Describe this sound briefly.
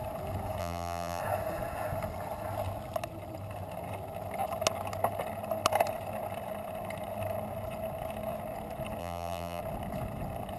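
Bicycle riding heard through a ride-mounted action camera: a steady, muffled rolling and wind rumble with a constant hum, and scattered sharp knocks from bumps in the road.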